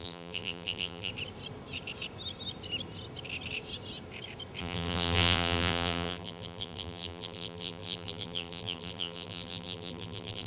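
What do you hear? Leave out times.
Small birds chirping, many short high chirps in quick runs over a quiet outdoor background.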